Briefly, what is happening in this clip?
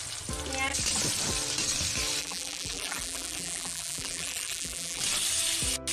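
Sliced onions sizzling in hot mustard oil in a metal kadai, with a spatula stirring them and scraping the pan in irregular clicks.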